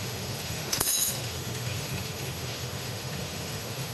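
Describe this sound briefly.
Chicken pieces sizzling steadily in a little oil in a frying pan.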